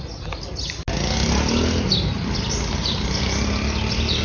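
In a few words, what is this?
bird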